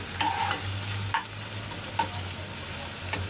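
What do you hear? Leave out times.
Chopped onion and green chillies sizzling in hot oil in a pan, with a spoon scraping and knocking against the pan from time to time as they are stirred, most of all in a few short spells.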